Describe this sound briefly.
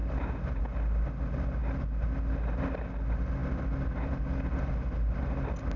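Helicopter in flight, its rotor and engine making a steady, loud drone with several steady low tones.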